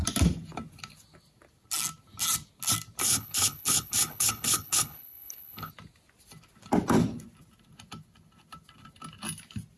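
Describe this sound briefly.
Hand tools and small metal parts clicking and knocking as a Motorcraft 2150 two-barrel carburetor is taken apart on a workbench, with a few sharper knocks among lighter clicks.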